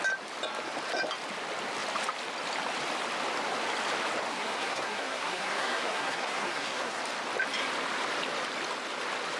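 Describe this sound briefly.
Mountain stream running over rocks: a steady rushing water noise, with a few brief light clinks of a metal ladle on the wok and plate.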